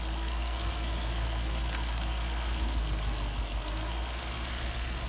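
Nissan VK45DE 4.5-litre V8 idling steadily, with the cylinder that had been dead now firing again after a dirty contact on its fuel injector plug was cleared.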